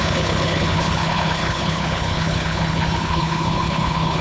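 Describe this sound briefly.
A 2002 Dodge Stratus's 2.4-litre DOHC four-cylinder engine idling steadily.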